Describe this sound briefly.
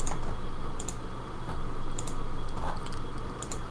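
Computer mouse button clicking: about seven single, separate clicks at uneven intervals, over a steady low hum.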